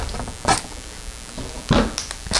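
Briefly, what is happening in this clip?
Clear plastic bags of LEGO bricks crinkling as they are handled and pulled from an opened cardboard box.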